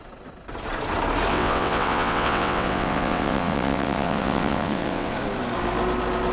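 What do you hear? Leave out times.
John Deere 8820 Turbo combine harvester running in barley: its turbocharged diesel engine and threshing machinery drone together.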